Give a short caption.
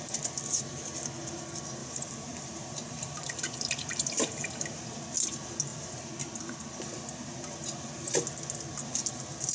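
Garlic cloves being peeled with a kitchen knife on a cutting board: irregular sharp clicks and ticks of the blade and fingers against the papery skins and the board, over a steady low hum.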